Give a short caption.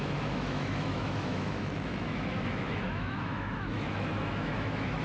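Several clone-engine racing go-karts, single-cylinder four-strokes, running laps together in a steady engine drone.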